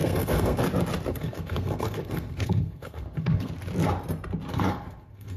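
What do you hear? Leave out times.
Serrated bread knife sawing through the hard crust of a freshly baked loaf on a wooden board: crackly, scraping strokes in several long runs.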